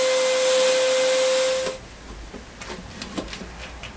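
Router table running at speed, a steady high whine over a hiss, as the bit cuts away part of a wooden banjo neck. It cuts off abruptly about two seconds in, leaving only a few faint knocks.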